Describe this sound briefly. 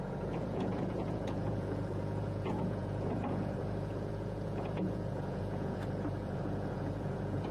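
Huina toy RC excavator's small electric motors and gearboxes whirring steadily as the boom and bucket move, with scattered light clicks.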